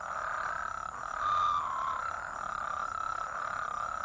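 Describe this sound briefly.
Colorado River toads (Bufo alvarius) calling: short trills overlapping in a continuous chorus, all in one narrow middle pitch band, with a faint steady high whine behind.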